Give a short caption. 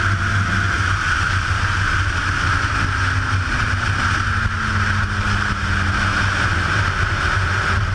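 Sport motorcycle engine at speed on a racetrack. The engine pitch climbs and falls several times as the bike accelerates and slows through the corners, over a steady rush of wind noise.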